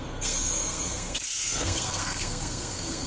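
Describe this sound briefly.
M7 railcar toilet flushing.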